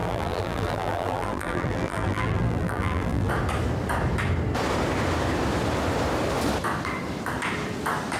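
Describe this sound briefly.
Blizzard wind blowing steadily.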